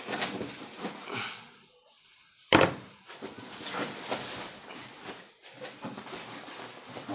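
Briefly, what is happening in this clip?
Packing tape being ripped off a cardboard box and the cardboard flaps pulled open: an irregular run of sharp rips and scraping with short pauses.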